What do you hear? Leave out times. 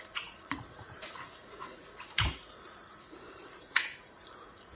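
Close-up wet eating sounds of egusi soup and pounded yam fufu eaten by hand: chewing, lip smacks and finger licking, with squelches from fingers working the fufu in the soup.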